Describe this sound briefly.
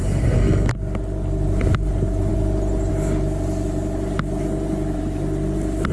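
A boat's motor running at a steady speed, a constant drone over a low rumble.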